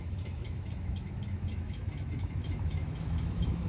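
Railroad grade-crossing warning bell ringing in quick, evenly spaced strokes as the gates rise, stopping about three and a half seconds in. Under it is the low rumble of cars pulling across the tracks.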